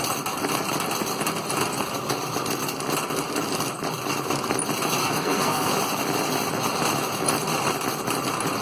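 Cart wheels rolling fast, a steady rumble that drops off near the end.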